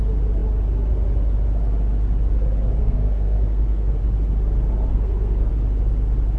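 Steady low hum with an even hiss over it, without change.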